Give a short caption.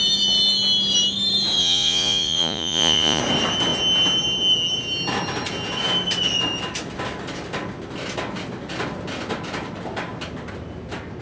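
Freight train of covered hopper cars rolling slowly by.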